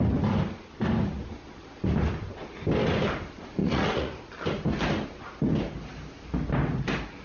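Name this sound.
footsteps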